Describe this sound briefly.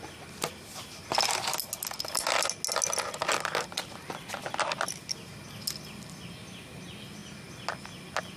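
Pens, pencils and erasers rattling inside a red plastic pencil box as it is shaken, in three spells of fast rattling, with single taps and clicks of the box and its lid in between.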